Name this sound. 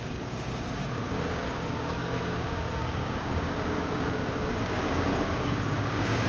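vehicle engine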